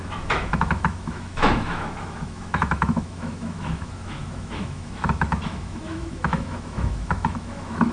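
Scattered clicking at a computer, in quick pairs and short runs, over a low steady hum.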